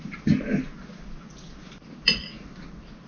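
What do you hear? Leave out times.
Spoons and forks clinking against china plates and soup bowls during a meal, with a few sharper clinks standing out, and soft sounds of sipping clear soup from a spoon.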